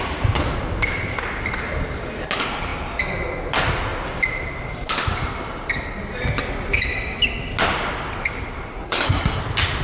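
Badminton rally: rackets striking the shuttlecock in a string of sharp hits about every one to two seconds. Between the hits, shoes squeak briefly on the wooden court floor over a low crowd murmur.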